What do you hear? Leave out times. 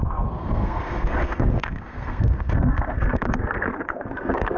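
Water sloshing, gurgling and splashing around a waterproof action camera as it dips below the surface and comes back up, muffled with a low rumble while under water, with many short knocks and splashes.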